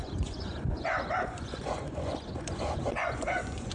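A dog barking, a couple of short barks about a second in and another near the end, with wind rumbling on the microphone.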